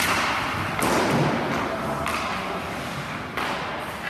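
Hockey pucks and sticks knocking on the ice rink: a sharp hit just after the start and a louder one about a second in that rings on in the rink, then lighter knocks.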